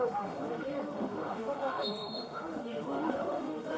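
Indistinct chatter of several voices talking over one another around a football free kick.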